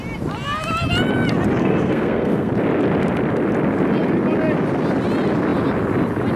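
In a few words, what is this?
wind noise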